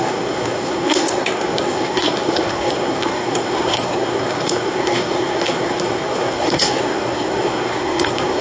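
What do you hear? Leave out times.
A person chewing soft, chewy food (cheese-filled rice cake and fish cake), with scattered light clicks and taps of chopsticks and wooden skewers on dishes over a steady background hum.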